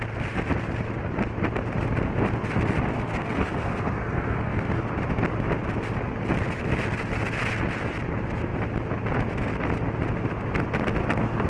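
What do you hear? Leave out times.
Motorcycle riding at a steady speed: a low engine hum under heavy wind rush on the microphone.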